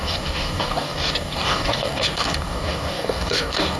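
Wire spade connectors being pushed by a gloved hand onto the terminals of an Emerson SureSwitch contactor replacement: a few sharp clicks and scrapes about two seconds in and again about three and a half seconds in, over a low steady hum.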